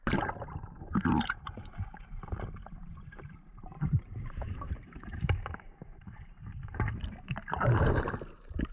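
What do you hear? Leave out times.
Water splashing and gurgling as a sunken bicycle is wrestled through shallow water, the camera dipping at the surface, with heavy breaths from the effort.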